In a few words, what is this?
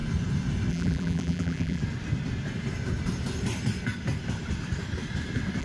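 freight train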